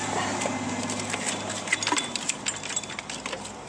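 Toothed rubber timing belt being worked off the pulleys of a Toyota 3.3L V6 by hand, with the tensioner slackened: faint rubbing and scattered light clicks over a steady low hum.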